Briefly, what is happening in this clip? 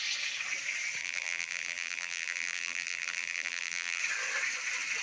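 Hot oil sizzling steadily in a wok on a gas stove, a continuous frying hiss with a few faint pops.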